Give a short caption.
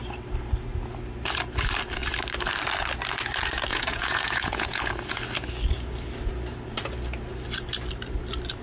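A small cardboard toy box handled and opened by hand, with scattered taps, scrapes and rustles.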